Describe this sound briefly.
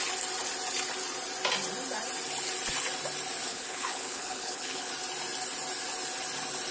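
Bathroom sink tap running steadily, with a few small knocks and clicks over it.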